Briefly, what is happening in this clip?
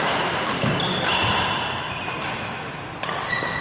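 Badminton rally.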